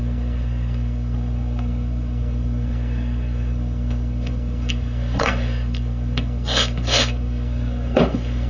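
Handling of a small laser-cut wooden model frame on a work board: a sharp knock about halfway through, then two short hisses close together, then a sharp tap, over a steady low electrical hum.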